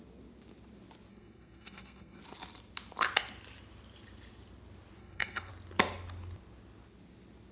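Small crafting handling noises: sequins and glitter shaken from a small plastic cup into a glass dish, and foam squishy toys handled, heard as scattered crinkling rustles and clicks with a soft high hiss in the middle and a sharp click about six seconds in.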